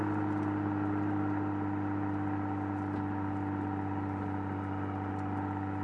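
BMW M2's turbocharged in-line six-cylinder engine and exhaust cruising at a steady engine speed, giving an even drone that holds one pitch throughout, over tyre and wind noise.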